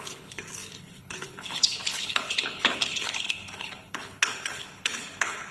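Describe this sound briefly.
Metal spoon scraping and clicking rapidly against a glass plate as it beats instant coffee, granulated sugar and cold water by hand for dalgona coffee.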